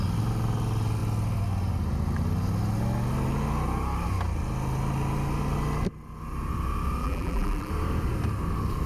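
Moto Guzzi V7 850's air-cooled transverse V-twin pulling under load on the move, its pitch climbing over several seconds. The sound breaks off suddenly about two-thirds of the way in, then the engine carries on.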